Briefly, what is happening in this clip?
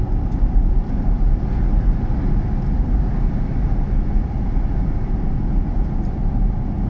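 Vehicle cabin noise while cruising on a paved road: a steady mix of engine hum and tyre and wind noise heard through the windshield.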